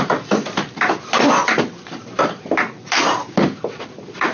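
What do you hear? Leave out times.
Table tennis rally.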